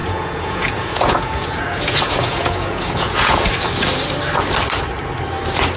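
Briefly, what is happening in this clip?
Sheets of plastic letter stickers being handled and shuffled on a desk: scattered soft crinkles, taps and clicks.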